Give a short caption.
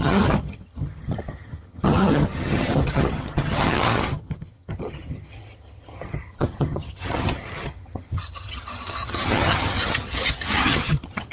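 Rustling and scraping of foul-weather gear and clothing in irregular bursts as someone moves about in a small sailboat cabin.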